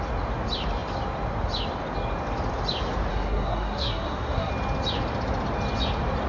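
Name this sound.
bird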